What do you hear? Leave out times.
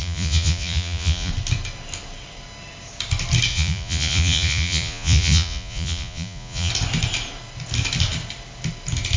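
Computer keyboard typing: several runs of quick keystrokes separated by short pauses.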